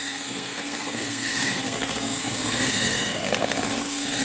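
Handheld electric mixer running steadily, its twin beaters whipping egg whites and sugar into meringue that is already thick and white.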